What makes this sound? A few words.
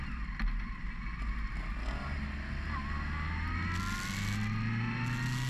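motorcycle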